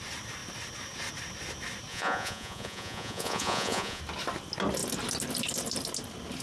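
Hot engine oil running and dripping into a drain pan as the oil filter is unscrewed from the engine, with spattering drips near the end. Two sharp knocks of metal, about two and a half and four and a half seconds in.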